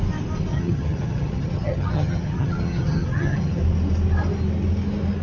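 Bus engine running as heard inside the cabin while the bus drives, a steady low hum that grows stronger about halfway through, with passengers' voices in the background.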